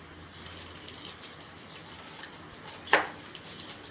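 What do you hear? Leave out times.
Knife cutting an apple into cubes on a cutting board.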